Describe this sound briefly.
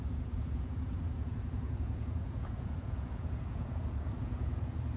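Steady city traffic noise: a low rumble of cars in slow, heavy traffic.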